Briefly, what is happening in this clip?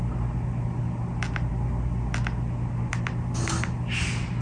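Buttons of a Control4 SR-260 universal remote clicking as its cursor pad is pressed again and again: a string of short, irregularly spaced clicks over a steady low hum.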